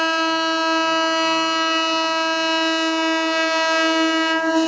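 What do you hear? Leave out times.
A diesel locomotive's horn sounds two short breaks in.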